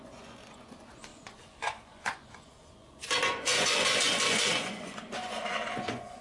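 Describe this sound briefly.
Metal grill tongs scraping and clattering across a griddle plate on a kettle grill, spreading a dab of clarified butter.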